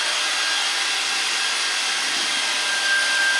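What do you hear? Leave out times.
Hand-held hair dryer blowing steadily: a constant rush of air with a faint high whine, swelling a little as it is moved about near the hair.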